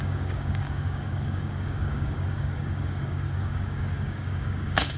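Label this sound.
air rifle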